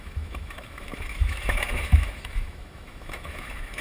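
Dirt bike rolling down a rocky dirt trail: a low rumble with a couple of knocks from the bumps, about a second and a half and two seconds in.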